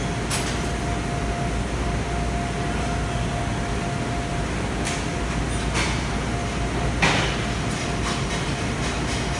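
Metal-shearing ironworker machine running with a steady low hum and a faint constant whine, with a few sharp snaps and clanks as its blade cuts metal, the loudest a little past six and a half seconds in.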